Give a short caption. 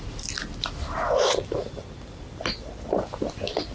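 Close-miked eating sounds: biting into and chewing a soft cream-filled pastry.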